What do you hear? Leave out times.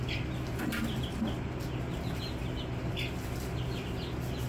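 A flock of young chicks peeping continuously, many short high cheeps overlapping, over a steady low hum.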